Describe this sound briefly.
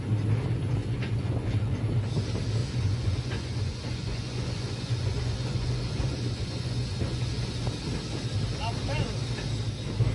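A metre-gauge heritage train hauled by a Haine-Saint-Pierre steam locomotive running along the line, heard from the front of the train: a steady rumble of wheels on rail with a few faint clicks over the track.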